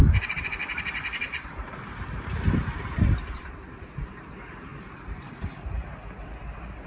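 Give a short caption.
Outdoor ambience with wind buffeting the microphone in low rumbles and gusts.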